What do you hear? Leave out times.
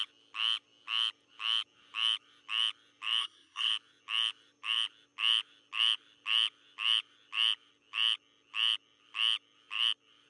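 A frog croaking.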